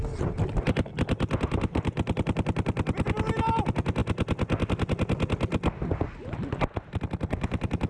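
Paintball markers firing long rapid strings of about ten shots a second, then shorter, looser bursts. A player shouts near the end.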